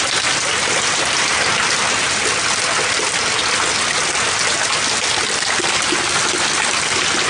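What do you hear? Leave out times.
Heavy rain on a corrugated patio roof: a steady hiss with many sharp drop ticks scattered through it.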